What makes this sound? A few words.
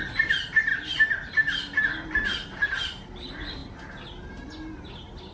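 bird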